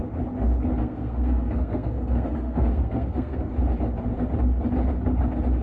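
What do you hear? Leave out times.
LG F4WV512S0E front-loading washing machine mid-wash, its drum tumbling a load of wet bedsheets: a steady motor hum over the rumble and swish of the laundry turning.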